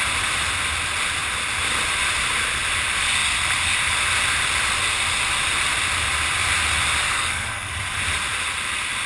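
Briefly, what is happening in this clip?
Wind rushing over a helmet-mounted camera on a moving dirt bike, with the bike's engine running steadily underneath.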